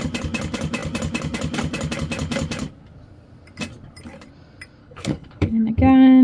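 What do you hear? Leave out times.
Juki industrial sewing machine top-stitching through layered vinyl in two fast, even runs of stitches.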